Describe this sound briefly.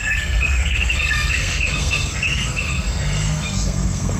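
Natural outdoor ambience.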